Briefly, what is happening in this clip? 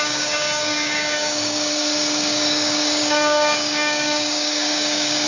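CNC router's spindle running with a steady, high whine as its bit carves a rounded relief into a wooden panel.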